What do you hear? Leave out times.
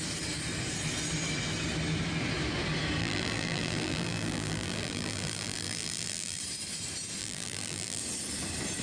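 Double-stack intermodal container train rolling past: a steady rumble and clatter of steel wheels on rail, with a few brief high-pitched wheel squeals along the way.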